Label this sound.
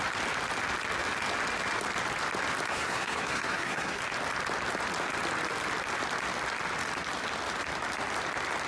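audience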